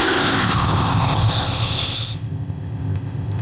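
Power drill-driver running as it drives a screw to fasten a steel angle bracket to a wooden roof-window frame. Its motor whine falls in pitch, then stops abruptly nearly two and a half seconds in.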